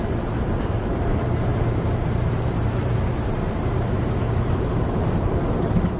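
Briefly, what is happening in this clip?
Scania N94UB Omnidekka double-decker bus heard from inside the passenger saloon while under way: its nine-litre five-cylinder diesel engine running steadily under road and tyre noise.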